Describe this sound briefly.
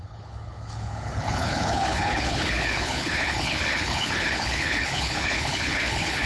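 TGV Océane double-deck high-speed train approaching and passing.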